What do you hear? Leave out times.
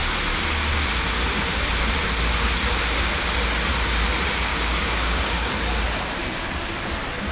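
Steady rain with gusting hurricane wind buffeting the microphone in uneven low rumbles.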